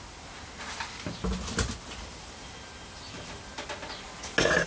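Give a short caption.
Handling noise: plastic keycaps clattering in a plastic tub of liquid peroxide as a gloved hand works them, with scattered clicks and knocks.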